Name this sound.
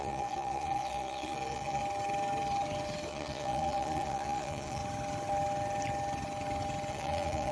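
level crossing alarm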